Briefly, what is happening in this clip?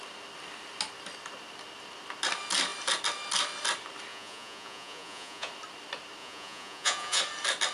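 JetStamp Pro handheld inkjet marking device being set on glass items and printing.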